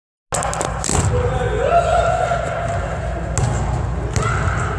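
Basketball bounced on a gym floor: two sharp single bounces a little under a second apart near the end, after a cluster of clicks and a knock about a second in as the phone is handled.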